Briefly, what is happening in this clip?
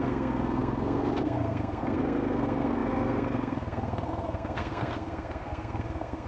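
Dirt bike engine under way on a trail, its revs rising and falling again and again as the rider works the throttle, heard from the rider's own helmet camera.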